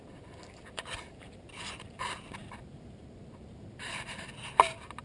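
A few brief scrapes and rustles over a low background hiss, with a sharp click near the end.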